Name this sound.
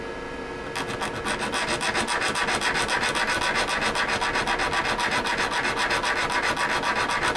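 needle file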